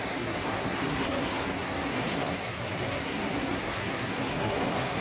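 Black Sea waves washing against the shore and pier, a steady surf noise that swells a little near the end.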